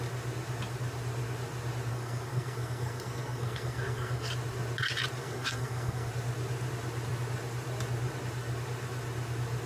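Steady low hum in a kitchen, with a few light clicks and one sharper clack about five seconds in as ricotta is scooped from a measuring cup into a plastic mixing bowl.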